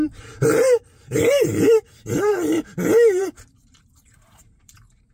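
A man's wordless moans of enjoyment while eating French fries: a held note, then four short moans that rise and fall in pitch in the first few seconds.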